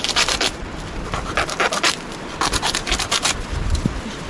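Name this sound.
plastic sack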